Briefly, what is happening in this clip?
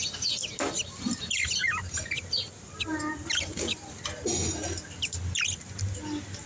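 Budgerigars chirping in short, scattered calls, with a few sharp knocks.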